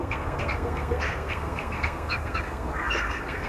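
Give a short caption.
A large flock of crows calling from bare trees.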